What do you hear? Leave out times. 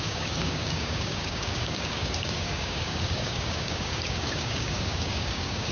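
Rain falling on the river and the wet sand: a steady hiss dotted with many small drop ticks.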